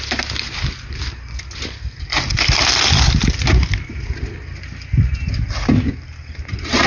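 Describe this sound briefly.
Dry maize stalks and leaves rustling and crackling on and off, with a few sharp knocks.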